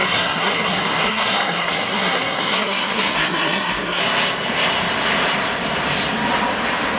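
Boeing 777-200ER's twin Rolls-Royce Trent 892 turbofans at climb thrust just after takeoff: a steady jet engine roar with faint whining tones running through it.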